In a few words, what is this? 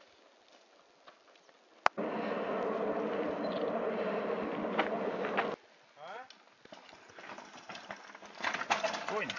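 bicycle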